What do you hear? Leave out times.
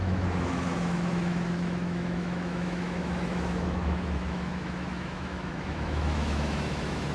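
A motor vehicle's engine running with a steady low hum under a continuous rushing, wind-like noise.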